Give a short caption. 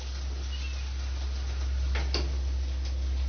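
Food sizzling in a frying pan, with a metal utensil scraping and knocking against the pan as it is stirred.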